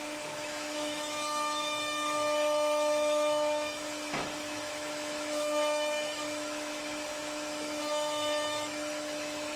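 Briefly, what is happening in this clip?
CNC router spindle whining at a steady high pitch while its bit cuts grooves into a wooden panel.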